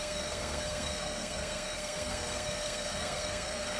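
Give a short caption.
Wabeco D6000 metal lathe running and turning a spinning steel disc, a steady machine whine with several high tones over cutting noise.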